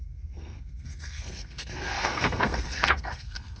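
Paper rustling and sliding as a picture-book page is turned by hand and pressed flat, with a few small clicks; it grows louder through the middle.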